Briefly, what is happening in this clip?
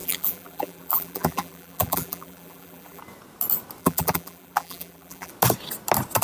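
Typing on a computer keyboard: irregular runs of key clicks with short pauses between them and a few louder keystrokes.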